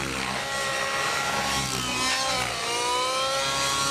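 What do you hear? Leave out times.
Align T-Rex 700 Nitro radio-controlled helicopter's glow engine and rotor running hard through 3D aerobatics. Its whine swoops down and back up in pitch again and again as the manoeuvres load and unload the rotor.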